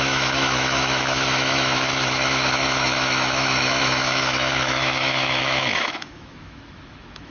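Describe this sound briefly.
Cordless 12 V portable tyre inflator's motor-driven piston compressor running with its hose chuck unconnected.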